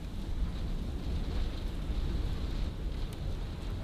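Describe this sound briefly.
Heavy rain pelting a car's roof and windshield, heard from inside the car as a dense patter of ticks over a steady deep rumble.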